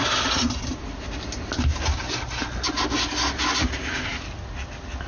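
Cardboard and moulded pulp egg-carton trays being handled and lifted out of a polystyrene box: soft scraping and rustling with scattered small knocks, loudest in the first second.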